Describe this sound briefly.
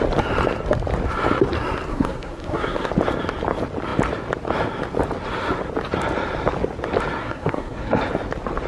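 Footsteps of a hiker walking briskly along a dirt forest trail with dry leaf litter, a steady uneven crunch of steps.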